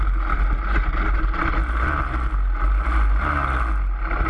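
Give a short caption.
Motocross motorcycle engines running steadily at high revs, their pitch wavering, over a low rumble of wind on the microphone.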